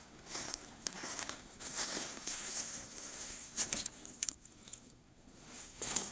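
Footsteps crunching over dry pine needles and grass, with rustling and a few sharp clicks; the loudest click comes near the end.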